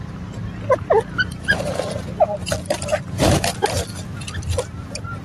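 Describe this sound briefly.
Grey francolin giving short, quiet call notes, scattered irregularly.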